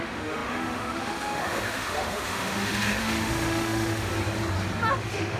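Engines of old vans in a banger race running round the track, with a steady engine drone that grows stronger about halfway through, mixed with people's voices.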